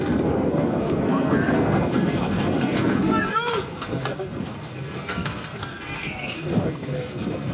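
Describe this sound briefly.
Wind buffeting the microphone, with players' voices and shouts.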